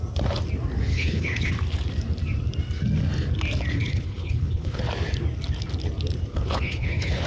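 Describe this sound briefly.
Hands squishing and kneading a wet, creamy marinade into a boiled chicken in a clay bowl, with soft squelches and small irregular clicks.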